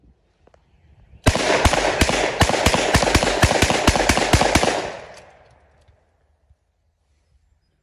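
Two .357 Magnum revolvers, a Smith & Wesson 586 and a 686 Plus with 6-inch barrels, fired alternately in a rapid string of a dozen or so hot handloaded shots, about three to four a second. The shots start about a second in and stop about four and a half seconds in, with echo trailing off after.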